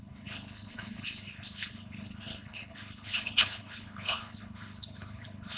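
Macaque monkey eating in grass: soft, irregular crunching and rustling as it chews and handles food, with a short high chirp about half a second in and a sharper click near the middle.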